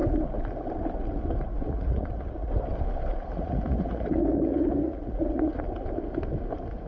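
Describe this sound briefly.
Muffled underwater rush of moving water picked up by a submerged action camera, dull and low with no clear tones.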